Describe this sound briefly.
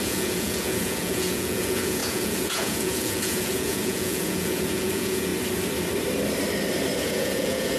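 Cooking at a commercial wok range: a metal spatula and ladle scrape and clank against steel woks and pans, with food frying in the woks. Over a steady roar of the gas burners and extraction.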